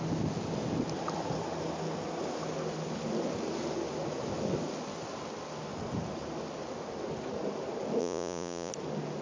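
Jet airliner flying overhead: a steady low rumble of its engines.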